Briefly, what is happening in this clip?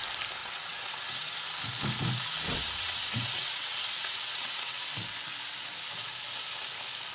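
Dried catfish frying in hot oil in a pan: a loud, steady sizzle, with a few short low knocks in the pan.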